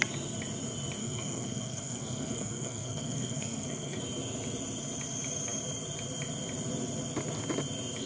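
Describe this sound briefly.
Forest insects shrilling steadily on several high pitches.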